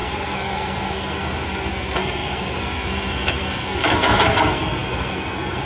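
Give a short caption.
Kobelco SK200 XD excavator's diesel engine running steadily.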